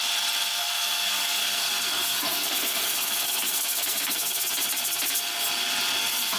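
Handheld power tool running steadily with a high whine and hiss as it cleans the lathe bed.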